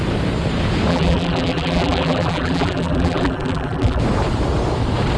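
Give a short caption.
Jet ski running at speed out along a creek.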